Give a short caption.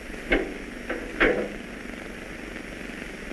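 Steady hiss of an old film soundtrack with a few scattered knocks.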